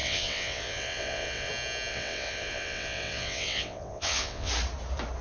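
A cordless hair trimmer runs with a steady, high buzz while cutting a taper around the ear, then stops suddenly about four seconds in. Near the end come two short, loud, rushing noises.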